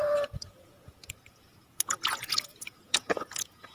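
Water splashing and sloshing from wading through shallow reservoir water among reeds, in three short bursts about a second apart. A rooster's crow trails off in the first half second.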